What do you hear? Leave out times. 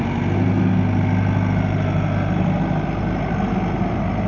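Volvo EW55 wheeled excavator's diesel engine running steadily, its note shifting up and down slightly a few times as the arm and bucket are worked.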